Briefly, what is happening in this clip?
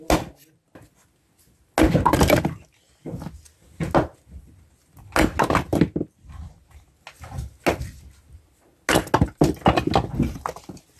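Fiskars X17 splitting axe chopping dry firewood on a chopping block.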